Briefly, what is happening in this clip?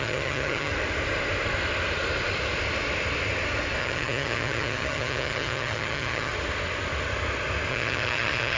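Jet airliner engines, a steady rumble and hiss that holds at an even level.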